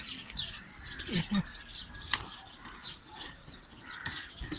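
Small birds chirping over and over in short, quick notes, with two sharp clicks, about two seconds in and about four seconds in.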